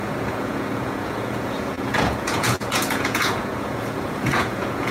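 Irregular clicks and knocks of kitchen utensils and items being handled on a counter, starting about two seconds in, in a few short clusters.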